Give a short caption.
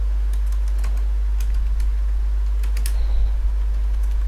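Computer keyboard being typed on: sharp key clicks in short, uneven runs, with a few brief pauses, over a steady low hum.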